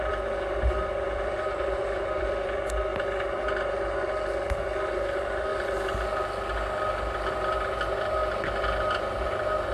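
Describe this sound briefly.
VEVOR electric wire stripping machine's motor running with a steady hum.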